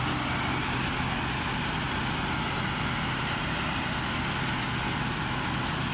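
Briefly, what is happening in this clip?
New Holland 8070 combine harvester running steadily as it cuts and threshes a rice crop, a continuous engine and machinery drone.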